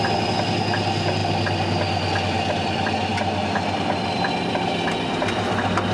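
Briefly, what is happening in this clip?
Scania R500 truck's V8 diesel running on a straight-pipe exhaust while driving, a steady deep engine note.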